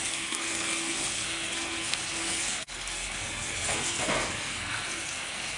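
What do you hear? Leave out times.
Sugar syrup of sugar, water and lemon juice simmering in a frying pan on an electric hot plate: a faint, even sizzling hiss as the sugar melts on its way to caramel.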